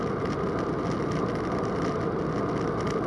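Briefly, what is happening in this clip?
Roland Aircraft Z602 ultralight's piston engine and propeller running steadily in cruise flight, heard as a continuous drone inside the cockpit.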